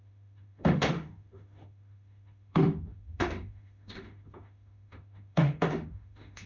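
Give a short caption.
A plastic drinks bottle partly filled with liquid flipped again and again onto a wooden table.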